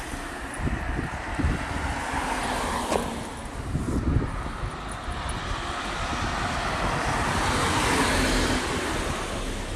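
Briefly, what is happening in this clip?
City street traffic: cars passing over a steady low rumble.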